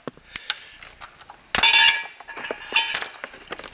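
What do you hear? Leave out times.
Metal hand tools and loose parts clinking and clanking against the engine's balance-belt sprocket and tensioner hardware as the balance belt is worked off.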